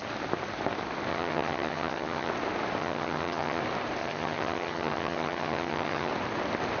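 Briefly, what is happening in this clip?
Heavy thunderstorm rain pouring steadily onto bare earth and puddles, a dense, even hiss with close drops ticking through it.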